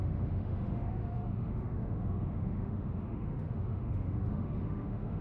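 Steady low rumble of strong wind buffeting the microphone.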